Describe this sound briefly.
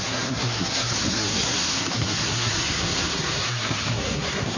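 Wind rushing over the microphone at the open window of a moving vehicle, over steady road and engine rumble.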